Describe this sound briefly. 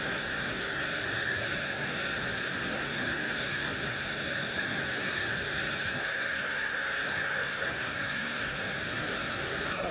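Loud, steady wall of hissing noise with no pitch or rhythm.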